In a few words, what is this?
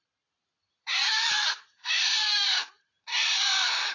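junglefowl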